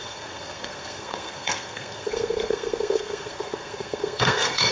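Clinks of kitchen utensils and dishes against a glass mixing bowl: one sharp click about one and a half seconds in, then a quick run of sharp clinks near the end.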